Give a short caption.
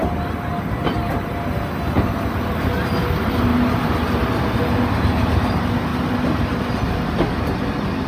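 A pair of Class 377 Electrostar electric multiple units rolling slowly along the platform: a steady rumble with a faint hum and a few light clicks from the wheels.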